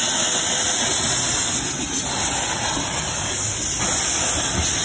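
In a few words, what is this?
steam locomotive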